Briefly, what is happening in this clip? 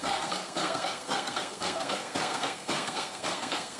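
Steam locomotive pulling slowly into a station: a steady loud hiss of escaping steam.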